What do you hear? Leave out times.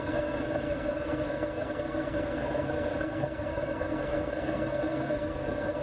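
Steady, loud droning rush of a flame and its hot exhaust blowing through a long metal exhaust pipe, with several steady tones ringing over the noise and no change throughout.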